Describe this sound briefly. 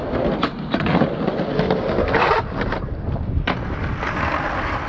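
Skateboard rolling on a steep bank, its wheels making a continuous rumble broken by several sharp clacks of the board and trucks.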